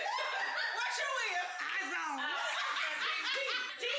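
Several people talking over one another and laughing loudly in a lively group game.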